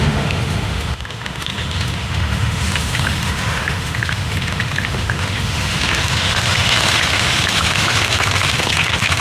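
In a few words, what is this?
frying food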